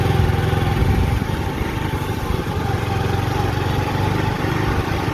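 Motorcycle engine running steadily as the bike is ridden along a dirt track.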